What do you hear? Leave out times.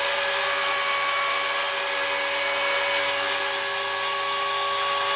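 EXI 450 SE electric RC helicopter hovering: a steady high whine from its brushless motor and gears over the rotor noise.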